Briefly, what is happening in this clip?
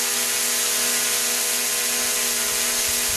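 Quadcopter drone's motors and propellers buzzing at a steady pitch, loud.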